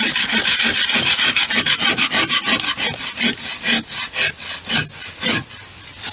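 Hand bow saw cutting into a wooden branch stub on a tree, in quick rasping back-and-forth strokes of about four a second. The strokes grow weaker and more spaced out after about three seconds and stop near the end.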